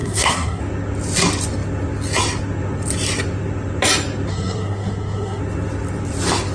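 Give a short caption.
Chef's knife chopping fresh dill on a wooden cutting board.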